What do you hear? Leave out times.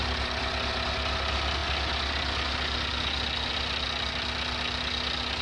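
Renault Kerax 320 DCi truck's six-cylinder diesel engine idling steadily.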